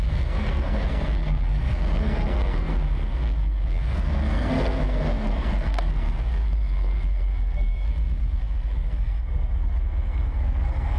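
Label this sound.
car engine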